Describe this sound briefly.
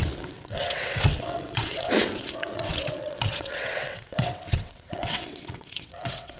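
Wet, squishy sounds of a hand mixing cooked rice with oily achari soya curry on a steel plate, in irregular clicks and smacks.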